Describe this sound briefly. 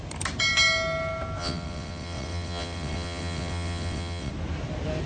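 Hammer striking a wooden crate and its metal corner brackets.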